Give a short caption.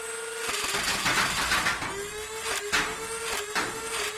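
Overvolted Nerf Elite Rapidstrike's flywheel motors spinning with a steady whine, dipping each time a foam dart is fired.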